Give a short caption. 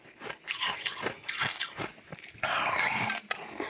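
Close-miked crunching of frozen pink sweet ice, many sharp cracks as the chunks are bitten and chewed, mixed with wet slurping and sucking at the melting pieces.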